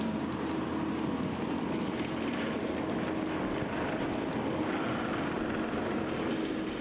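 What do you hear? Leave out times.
Kubota SVL75 compact track loader's diesel engine running steadily, with a steady hum over the noise of the machine working.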